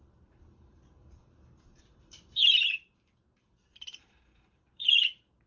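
Budgerigar giving three short calls in the second half, about a second apart, the middle one fainter than the other two.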